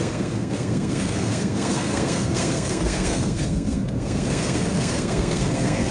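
Hurricane eyewall wind and heavy rain: a loud, steady rushing, with the wind buffeting the microphone.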